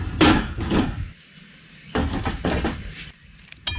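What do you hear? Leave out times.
Wood being handled with knocks and light clatter, and a knife shaving a stick into curls against a wooden stump: a series of short scrapes and knocks.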